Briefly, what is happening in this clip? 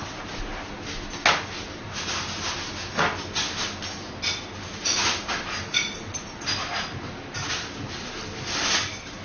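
Paper towels being pulled off a roll, torn and handled: a string of short rustling and tearing sounds.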